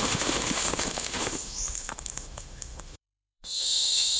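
Dry leaves and brush rustling and crackling with a few clicks, fading away over about two seconds. After a brief dropout, a steady high-pitched chorus of night insects starts.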